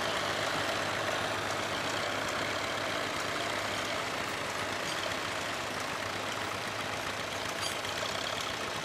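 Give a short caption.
Vintage tractor engine running steadily as it pulls a plough through stubble, a low, even engine note under the general field noise.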